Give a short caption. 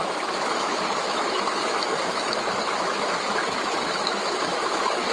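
Fast, shallow stream rushing and splashing over rocks and boulders: a steady, even rush of water.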